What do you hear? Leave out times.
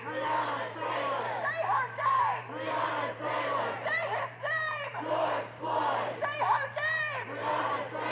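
Crowd of protest marchers chanting and shouting together in repeated rhythmic phrases.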